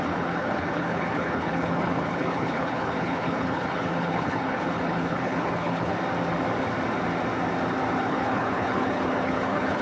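Steady hum of running workshop machinery, holding several steady tones at an even level.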